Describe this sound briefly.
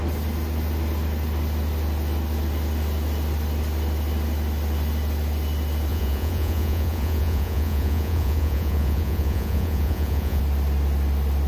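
Large log band saw running with a steady low hum.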